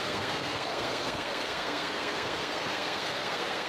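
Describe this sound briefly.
Heavy rain falling on corrugated metal roofing, together with floodwater flowing fast down a street: one loud, constant hiss.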